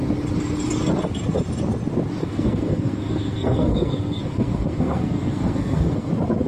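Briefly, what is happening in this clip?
Road noise from riding along a street in a moving vehicle: a continuous rumble of wind and running.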